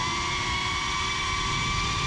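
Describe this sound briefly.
FPV racing quadcopter's brushless motors whining at a nearly steady pitch as it cruises, over wind buffeting the onboard GoPro's microphone.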